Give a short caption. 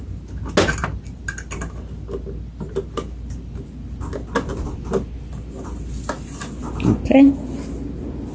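Scattered small clicks and taps of hands handling sewing-machine parts and screws during reassembly.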